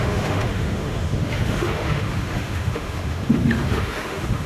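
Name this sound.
drone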